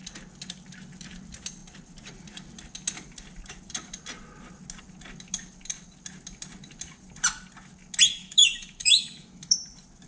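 Hand tools working on the spark plugs: a run of light, irregular metal clicks and ticks from the socket and wrench, then three short squeaks falling in pitch near the end.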